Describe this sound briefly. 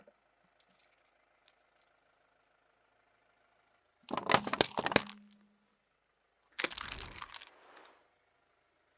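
Car tyre crushing objects on asphalt: a faint steady engine hum with a few small cracks and pops.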